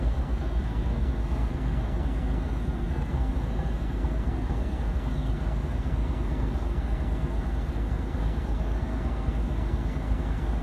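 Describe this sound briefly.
City bus engine idling while the bus stands at a traffic light, heard from inside the bus.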